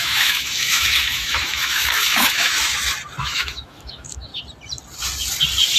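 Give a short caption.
Cassava leaves rustling as they are picked by hand, with a few sharp snaps of leaf stalks.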